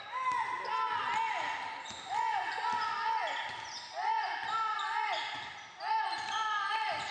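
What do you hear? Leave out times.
Basketball game in a sports hall: spectators shouting and chanting, with the ball bouncing on the court.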